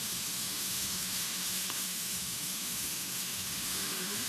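Stir-fry of carrots, onion, Chinese sausage and fish cake sizzling steadily in a hot nonstick pan while a spatula stirs and tosses it, with a faint tap about two seconds in.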